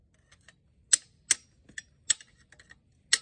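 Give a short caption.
Hammer blows on a steel pry bar set against the front timing gear of a Wisconsin V4 engine, trying to drive the gear off.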